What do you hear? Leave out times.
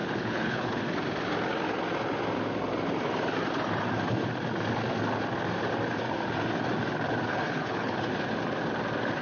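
Yulong TR-A80130 drum wood chipper running steadily under load, its drum and chain-plate feed conveyor carrying logs and branches in to be chipped. The noise swells a few times as the wood reaches the drum.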